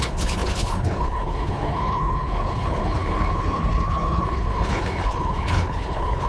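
Mitsubishi Lancer Evolution IX rally car's turbocharged 2.0-litre four-cylinder engine running hard at speed, heard from inside the cabin, with a high whine that slowly rises and dips twice with the changes in speed. A few short sharp cracks cut in over it.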